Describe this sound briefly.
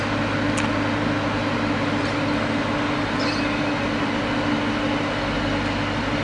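Adelaide Metro 3100 class diesel railcar approaching along the platform and running past.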